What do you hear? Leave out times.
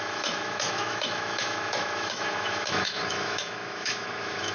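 Hand hammer striking metal: a few separate blows.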